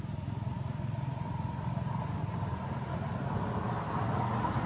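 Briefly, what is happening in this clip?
A motor vehicle on a road.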